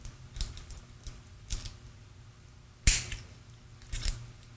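Small flush side cutters snipping and working thin, soft aluminum transformer winding wire: a few light clicks, the sharpest about three seconds in and another just after four seconds.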